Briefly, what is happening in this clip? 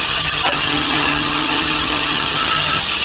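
Olimpia Chiodatrici T30 pallet nailing line running.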